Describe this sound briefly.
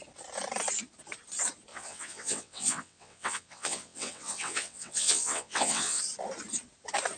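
Scattered soft rustles of paper and light clicks, from paper ballots and pens being handled and the ballots being collected.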